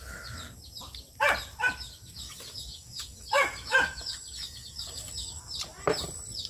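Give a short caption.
Birds chirping outdoors.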